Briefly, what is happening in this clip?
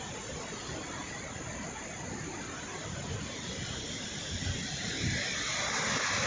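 Steady rushing roar of a large waterfall's cascading water, with low gusts of wind buffeting the microphone.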